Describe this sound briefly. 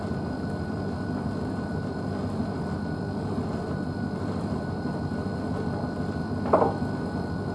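Blomberg WNF9448 front-loading washing machine tumbling a wet dog blanket in its wash: a steady motor hum and drum rumble with a faint steady whine.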